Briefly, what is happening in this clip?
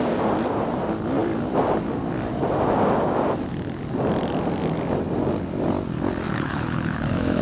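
Motocross bike engine heard from onboard the bike, revving up and down again and again through throttle and gear changes, with wind noise on the microphone.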